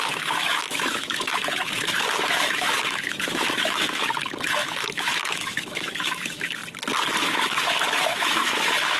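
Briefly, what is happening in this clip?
Wet, gritty concrete crumbling in the hands and showering into a bucket of water: a steady patter and splash of falling grit with small crackles as lumps break.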